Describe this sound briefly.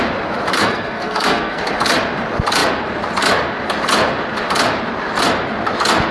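Dog-chew strip cutter chopping the extruded strand into sticks.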